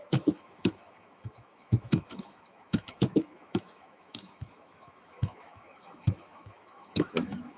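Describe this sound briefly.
Typing on a computer keyboard: irregular runs of sharp keystrokes with short pauses between them.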